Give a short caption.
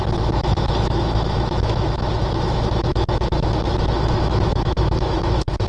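The 550 bhp diesel engine of a Peterbilt 379 truck running steadily as the truck is driven, heard from inside the cab.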